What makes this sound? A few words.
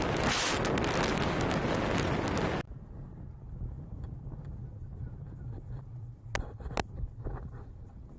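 wind noise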